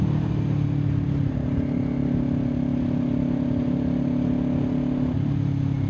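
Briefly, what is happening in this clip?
Kawasaki Ninja 400 parallel-twin engine running at highway cruise.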